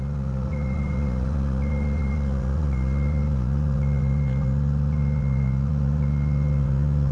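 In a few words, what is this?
scissor lift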